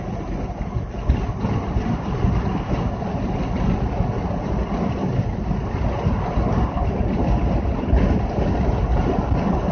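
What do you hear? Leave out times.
Mercedes-Benz car cruising on a motorway, heard from inside the cabin: a steady low rumble of tyres, engine and wind.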